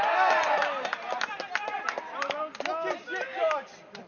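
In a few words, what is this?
cheering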